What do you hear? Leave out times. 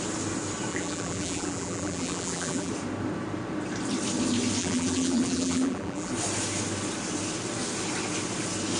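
Tap water running and splashing into a pot as rice is washed by hand.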